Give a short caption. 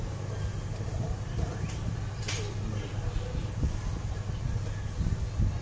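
Steady low rumble of background noise, with a few faint clicks.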